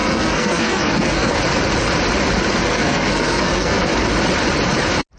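River water rushing over rocks in shallow rapids: a steady, loud rushing noise that starts abruptly just after the beginning and cuts off suddenly near the end.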